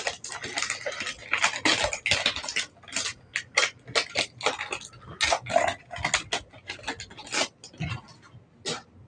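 Foil trading-card pack wrapper being torn open and crinkled by hand: a dense run of irregular crackles that thins out and stops shortly before the end.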